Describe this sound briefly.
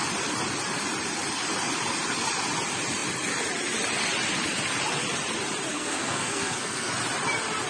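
Steady rushing of falling water.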